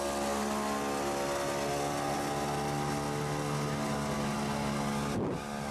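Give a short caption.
Tractor engine running steadily at high revs.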